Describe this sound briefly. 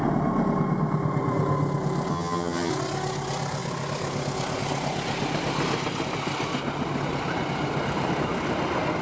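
Diesel-electric locomotive of a KAI passenger train approaching, its engine growing steadily louder.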